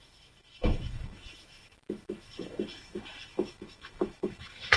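Dry-erase marker squeaking across a whiteboard in many short strokes as words are written, after a single thump about a second in.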